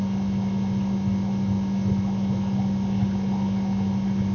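Steady low electrical hum, one even tone with a lower rumble beneath, over faint room noise.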